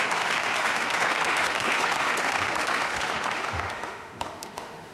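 Audience of parliamentarians applauding, the clapping thinning out and dying away over the last couple of seconds, with a few last separate claps.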